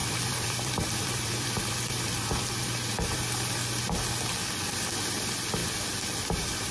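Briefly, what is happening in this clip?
Egg and fried rice sizzling steadily in a hot pan.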